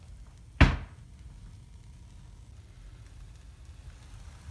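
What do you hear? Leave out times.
Chopped vegetables frying in a pan with a faint, steady sizzle, stirred by a utensil that knocks sharply against the pan now and then.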